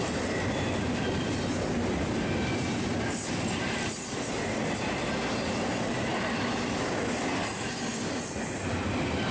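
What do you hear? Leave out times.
Double-stack intermodal well cars rolling steadily past: continuous steel wheel-on-rail noise with a faint high squeal from the wheels.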